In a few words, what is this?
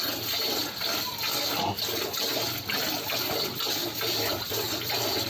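milking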